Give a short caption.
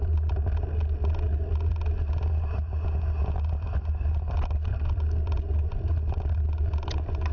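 Steady low rumble of wind and vibration on a handlebar-mounted action camera while riding a dirt singletrack trail, with many small knocks and rattles from bumps in the trail.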